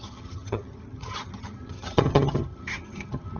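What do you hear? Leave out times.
Small kitchen knife cutting a tomato into wedges, a soft scraping and rubbing, with parchment paper rustling in a glass baking dish.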